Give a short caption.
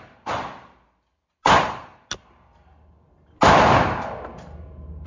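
Glock 43 9mm pistol fired at a slow, irregular pace: about eight sharp shots, each trailing a short echo in an indoor range, a couple of them fainter than the rest.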